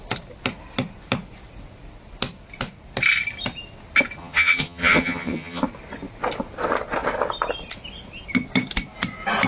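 Fire-roasted cashew seeds being cracked open by tapping them with an iron blowpipe rod on a stone, giving irregular sharp knocks and light clinks of shell pieces.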